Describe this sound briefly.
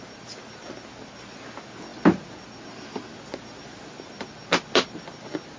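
Clear plastic enclosure lid being lowered and pressed shut, giving scattered sharp plastic clicks and snaps.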